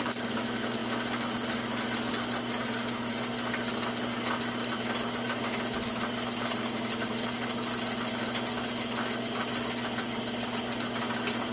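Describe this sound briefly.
Metal lathe running steadily during single-point threading passes on a rifle barrel's muzzle, a constant motor hum with a faint high whine.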